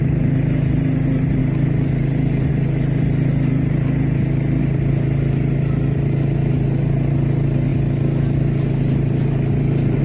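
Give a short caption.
Engine of the vehicle carrying the camera, running steadily at cruising speed along the road, a constant low hum with no change in pace.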